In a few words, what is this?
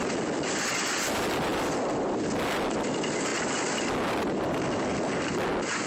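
wind and skis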